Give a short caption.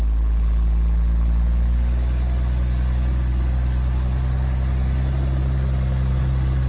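Logging truck's diesel engine running loud and deep, heard from inside a car, a low rumble the uploader says sets the car windows vibrating.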